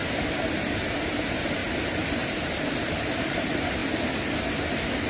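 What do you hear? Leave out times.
Steady rushing noise of flowing stream water, unchanging throughout.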